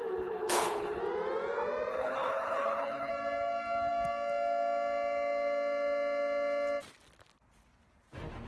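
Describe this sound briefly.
Air-raid siren wailing: its pitch rises and holds, sinks slowly.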